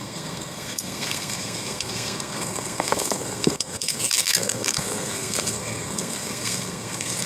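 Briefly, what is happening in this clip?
Dwarf honey bees humming around their exposed comb, over a series of sharp snaps and crackles from the dry reed stems as the nest is cut free.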